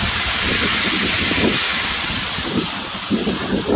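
Strong wind gusting across the microphone in low rumbles, over a steady rushing of wind and sea surf.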